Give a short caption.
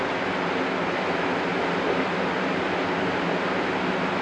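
Powder-coating equipment running.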